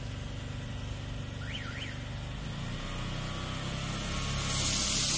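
Single-engine high-pressure drain jetter running with a steady low drone; about four and a half seconds in, a loud hiss comes on as the water jet builds through the sewer dredging nozzle.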